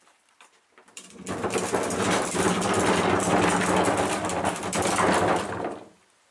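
Homelite electric chainsaw's motor and chain running at full speed for about five seconds, starting about half a second in and winding down near the end.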